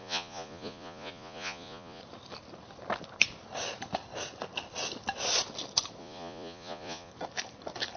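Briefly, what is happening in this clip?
Close-miked chewing and smacking of a person eating rice and braised pork belly with chopsticks.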